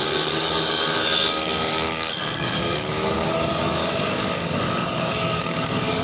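Several 115 cc automatic scooter engines revving as the bikes pass one after another through a corner on a warm-up lap. Their pitch slides down as each one goes by, with new engines coming in behind.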